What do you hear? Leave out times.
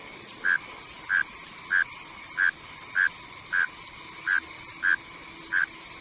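Mole cricket calling.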